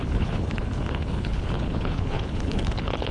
Mizarai, Lithuania, ant nest
through all my years of fieldrecording ants never stop to fascinate me. contact microphones
Alytaus apskritis, Lietuva, 9 September 2022